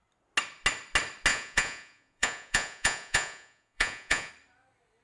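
Steel-headed hammer striking metal: a new rear wheel bearing is being tapped fully home in a 1969 VW bus trailing arm. There are eleven ringing blows, in runs of five, four and two, about three a second.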